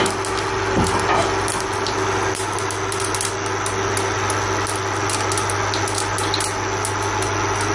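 Mustard seeds popping in hot oil in a pot under a glass lid: irregular sharp pops and crackles over a steady low hum.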